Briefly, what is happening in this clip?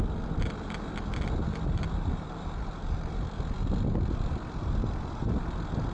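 Mountain bike rolling over brick paving: a low rumble with scattered sharp knocks and rattles from the bike.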